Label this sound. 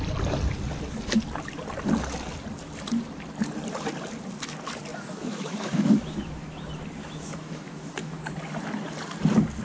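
paddle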